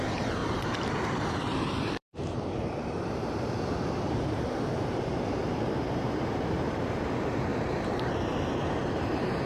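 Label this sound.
spillway water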